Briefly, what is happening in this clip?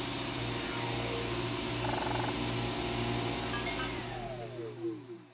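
An electric motor-driven machine spinning up, running steadily with a strong low hum and a high hiss.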